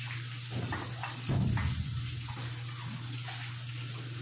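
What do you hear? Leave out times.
Tap water running into a sink while items are washed by hand.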